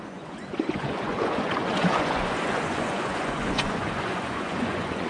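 Small waves lapping and washing against a rocky shoreline, with wind rushing over the microphone that swells about half a second in. A single sharp click comes near three and a half seconds in.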